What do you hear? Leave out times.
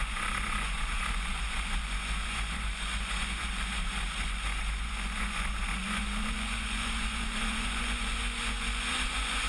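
Radio-controlled Cessna 185 float plane's electric motor and propeller running steadily under power, heard from the onboard camera along with wind rushing over the airframe.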